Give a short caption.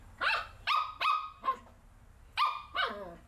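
A dog barking.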